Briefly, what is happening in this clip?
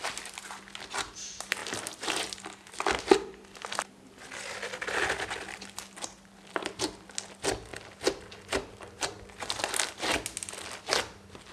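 Fluffy white slime being kneaded, squeezed and pressed by hand, giving a dense, irregular run of quick sticky crackles and clicks.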